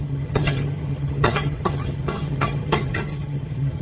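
Steel spoon tapping and scraping on a steel plate as chopped onion is pushed off it into a glass mixing bowl: a string of short clinks, with a longer, louder clatter near the end.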